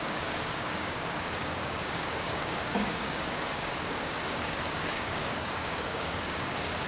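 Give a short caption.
Steady rain falling on wet grass and puddles: an even hiss.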